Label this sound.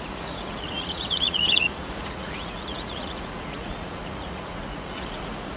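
bird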